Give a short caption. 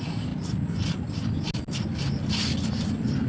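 Hand mixing wheat flour with curd in a stainless steel bowl.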